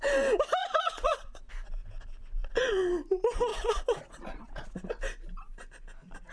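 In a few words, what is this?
laughter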